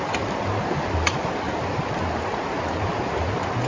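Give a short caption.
Steady outdoor rushing noise with four sharp clicks from a long pole being handled.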